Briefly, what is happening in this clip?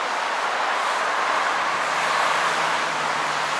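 Steady rushing outdoor background noise.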